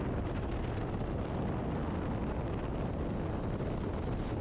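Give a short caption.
UH-60 Black Hawk helicopter in flight, heard from inside the cabin: a steady, loud rumble and rush of rotor and engine noise, with a faint high whine that comes and goes.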